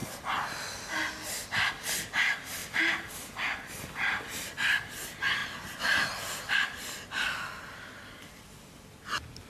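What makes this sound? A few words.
breathing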